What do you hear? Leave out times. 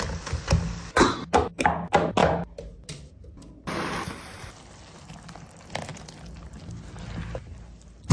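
Close-miked cooking sounds in quick cuts: a chef's knife cutting into raw chicken drumsticks on a wooden board, knocks and taps of utensils and a jar, and a spoon stirring thick green gravy in a pan.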